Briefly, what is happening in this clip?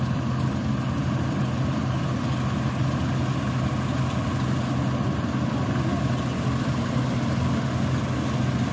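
New Holland combine harvester running steadily while harvesting rice, a constant engine sound that stays the same throughout.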